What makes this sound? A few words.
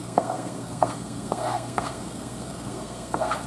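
spoon scraping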